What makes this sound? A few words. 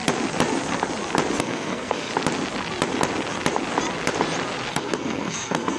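fireworks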